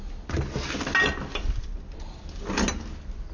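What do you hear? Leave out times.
Parts being rummaged and handled: a few short bursts of rustling and clatter.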